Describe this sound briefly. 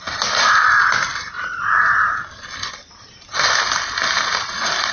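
Rustling and crinkling as a webbing strap with a metal buckle is handled and fastened around rubber boots, with dry leaf litter crunching under it. It comes in about five separate bursts, a few with sharp clicks.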